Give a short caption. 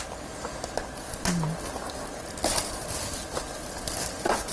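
Hands unwrapping a sealed cardboard box of trading cards: plastic wrap crinkling and tearing, with scattered clicks and taps of the cardboard being handled.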